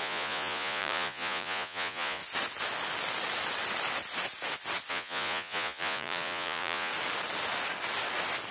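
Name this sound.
compressed air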